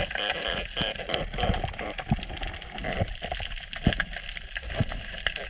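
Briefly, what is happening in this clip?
Water heard underwater: a muffled gurgling wash with low thumps and knocks.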